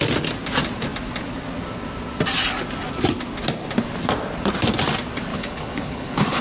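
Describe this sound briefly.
Restaurant kitchen sounds.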